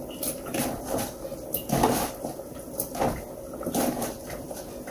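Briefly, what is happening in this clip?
Irregular small knocks and clatter of handling cubed squash: pieces picked from a plastic tub and dropped into a steel cooking pot, with a pot lid held nearby.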